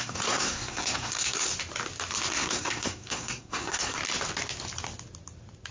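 Plastic snack pouch of Flackers flax-seed crackers crinkling as it is pulled from a box of shredded paper filler and handled, for about five seconds, then fading away.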